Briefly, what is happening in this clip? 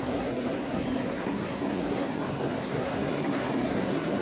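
Ocean surf.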